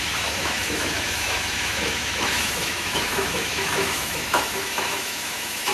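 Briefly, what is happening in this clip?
Food sizzling steadily in hot oil in a wok on a gas burner, while a metal spatula stirs it, scraping and clinking against the pan.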